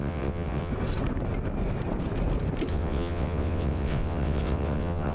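Golf cart riding along with a steady low rumble, while the golf clubs in the bag beside the rider clatter and click with the bumps.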